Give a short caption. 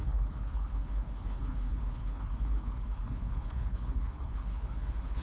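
Vehicle engine idling steadily with a low rumble.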